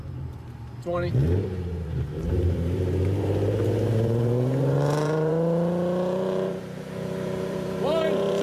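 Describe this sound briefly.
Modified Nissan VQ37 V6 at full throttle heard from inside the car.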